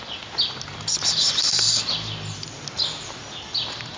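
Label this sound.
bird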